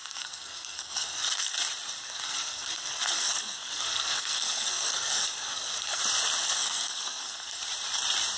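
Dry sugarcane leaves rustling and crackling as someone pushes through the cane and rummages close to the ground, a steady dry hiss dotted with small snaps.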